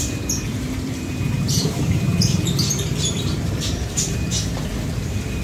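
Short, high-pitched squeaks and chirps from small caged animals, repeating irregularly over a low background murmur.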